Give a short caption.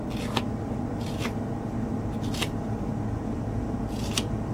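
Knife slicing an onion on a plastic cutting board.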